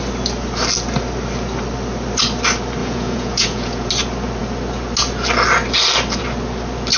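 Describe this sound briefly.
Close-up wet mouth sounds of a person eating grapefruit: sharp smacks and clicks as the juicy pulp is chewed and sucked.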